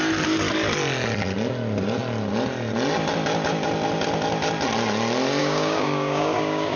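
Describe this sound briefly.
Triumph Rocket III's 2,300 cc three-cylinder engine being revved hard, its pitch swinging up and down several times.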